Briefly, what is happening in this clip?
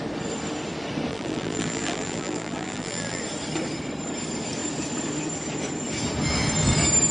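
Passenger train's running rumble with a high, steady metallic squeal from the wheels as the train brakes and slows to a stop at a station.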